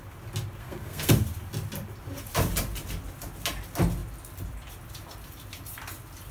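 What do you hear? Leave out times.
A crow handling a piece of deep-fried tofu on wooden perches: soft rustling and low thumps.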